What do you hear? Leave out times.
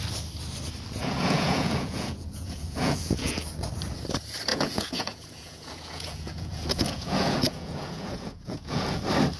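Irregular scraping and rubbing with a few sharp clicks and knocks: hands rummaging through the oil drain pan, searching for the drain plug that has dropped into it.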